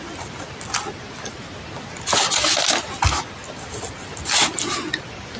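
Pen writing on paper: faint scratchy strokes in a few short bursts, the loudest cluster a little under two and a half seconds in.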